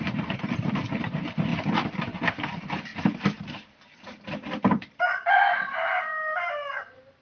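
Spotted scat (kiper fish) tipped out of a plastic jerrycan onto a heap of fish on concrete, making a dense run of wet slaps, flapping and clatter for about four seconds. About four and a half seconds in, a rooster crows once for about two seconds.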